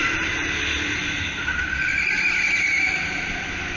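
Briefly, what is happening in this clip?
Go-kart engine racing around a track, its pitch rising as it accelerates and falling back as it slows, over and over.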